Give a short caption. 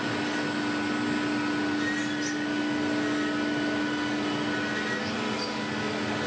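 CNC router spindle running steadily as it mills a wooden board, a constant machine hum with one strong, unchanging tone.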